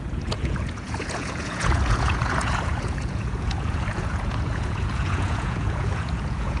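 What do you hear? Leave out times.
Wind buffeting the microphone over small ripples lapping and ticking against the hull of a stand-up paddleboard floating on calm water.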